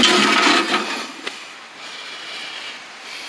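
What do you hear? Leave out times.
Handling noise.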